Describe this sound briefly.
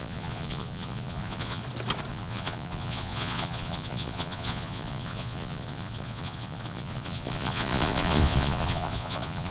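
A flock of feral rock pigeons cooing and jostling as they feed.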